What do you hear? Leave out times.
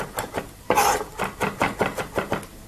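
Chef's knife chopping ginger finely on a wooden cutting board.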